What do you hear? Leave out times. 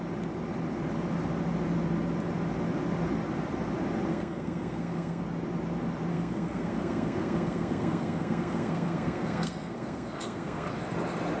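Metro-North M8 electric train pulling into the station.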